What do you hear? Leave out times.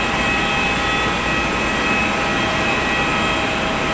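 Boeing 787-8's GEnx-1B turbofan engines at low taxi thrust: a steady jet whine made of several fixed high tones over a rushing hiss, holding level without spooling up.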